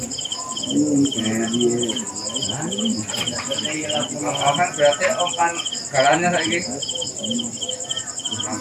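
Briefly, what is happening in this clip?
Chorus of night insects: a steady high-pitched trill with a fast, rhythmic pulsing chirp beneath it. Faint, indistinct voices murmur now and then.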